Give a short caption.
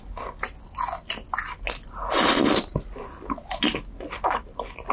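Close-miked eating sounds of roasted beef bone marrow.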